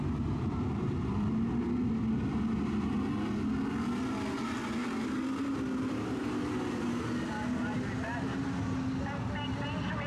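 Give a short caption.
A pack of AMCA dirt-track speedway cars running together on the track at moderate revs, several engine notes overlapping and rising and falling as they circle.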